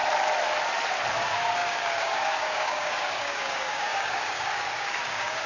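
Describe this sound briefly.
Live concert audience applauding.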